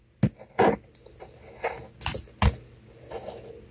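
Pencil point scratching and tapping on a sticky note as a small circle is drawn, in about seven short, separate strokes.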